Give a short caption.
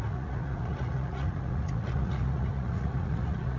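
Car interior while driving: a steady engine hum and tyre rumble.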